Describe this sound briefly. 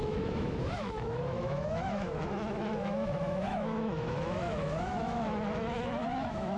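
Citroën C3 WRC rally car's engine revving hard.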